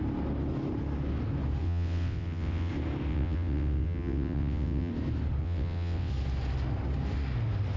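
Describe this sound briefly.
A small boat's motor running steadily under way.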